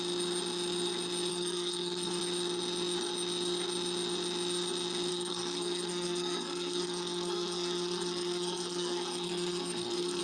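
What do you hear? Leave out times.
Freshly cleaned and lubricated clockwork spring motor of an Edison Home Model D phonograph running, its governor and gear train spinning: a steady, even whir with several held tones.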